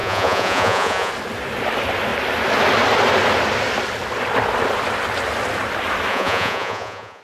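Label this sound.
waves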